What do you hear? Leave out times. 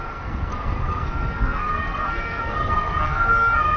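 French police two-tone sirens alternating high and low notes, with more than one siren overlapping at different pitches.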